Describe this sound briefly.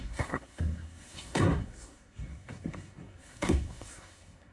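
Cabinet doors in a travel trailer being opened and shut, making about five sharp knocks and thuds with lighter clicks between them.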